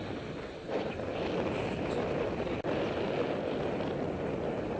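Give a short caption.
Steady wind rush and road noise on a moving bicycle's camera microphone.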